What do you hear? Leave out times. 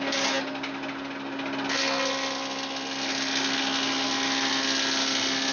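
A sawmill band saw cutting timber as planks are fed through: a steady motor hum under a dense rasp of blade on wood, with a few short gaps.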